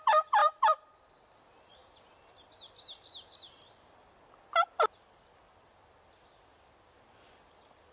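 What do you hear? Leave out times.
Wild turkey gobbling.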